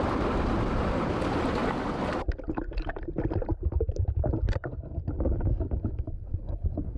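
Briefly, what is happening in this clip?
Rushing stream water at the surface.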